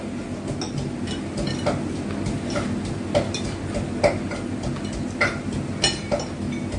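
Short sharp clicks and clinks, irregular, about one or two a second, over a steady low hum.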